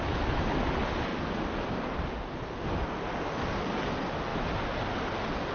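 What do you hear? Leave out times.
Whitewater rapids rushing loudly and steadily around a canoe running through them, with wind buffeting the microphone.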